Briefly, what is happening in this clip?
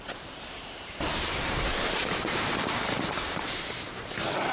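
A tent door zipper being pulled open in several strokes.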